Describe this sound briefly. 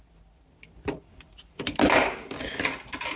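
Small tools and model parts handled on a workbench: irregular knocks, clicks and clinks.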